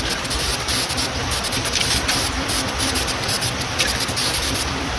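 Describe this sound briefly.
Aerosol spray paint can hissing in repeated short bursts.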